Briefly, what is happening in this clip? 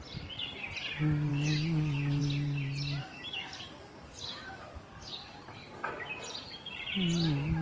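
Small birds chirping and twittering continuously.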